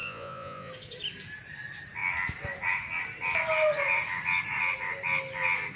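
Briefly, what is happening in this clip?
A chorus of frogs croaking over a steady, high drone of crickets.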